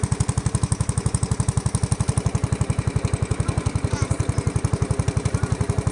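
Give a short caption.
Small riding garden tractor's engine running steadily as the tractor drives across grass, with a fast, even pulsing beat.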